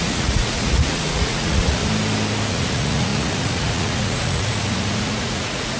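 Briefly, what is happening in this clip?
Steady hiss of wind through the bare hardwood trees.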